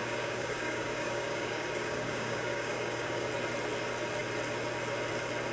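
A steady low machine hum with a faint high tone over it, unchanging throughout; it is room or equipment noise.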